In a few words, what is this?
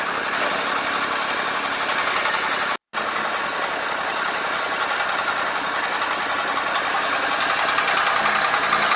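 tractor engine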